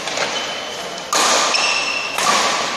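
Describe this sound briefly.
Badminton rackets hitting a shuttlecock in a doubles rally.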